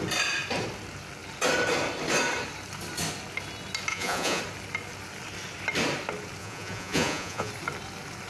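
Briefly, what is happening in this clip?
A wooden spatula stirring and scraping bitter melon and egg in a stainless steel pan, in irregular strokes, with the food sizzling underneath.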